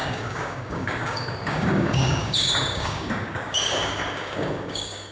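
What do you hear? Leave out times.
Table tennis rally: the ball clicking off paddles and the table, about eight sharp hits, each with a brief high ring.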